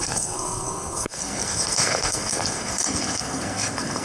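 Footsteps on a mulched garden path, a run of irregular crackling steps with the loudest near the end, and one sharp click a little over a second in.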